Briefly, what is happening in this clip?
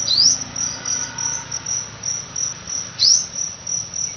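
Garden insect chorus: a steady, high, pulsing cricket-like trill.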